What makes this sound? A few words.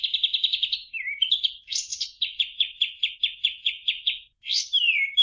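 bulbul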